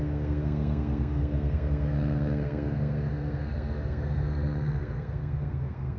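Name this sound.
engine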